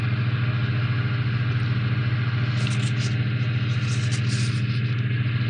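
A steady low mechanical hum with an even pitch, unchanging throughout. Light paper rustling from a handled instruction booklet comes in briefly about halfway through and again a little later.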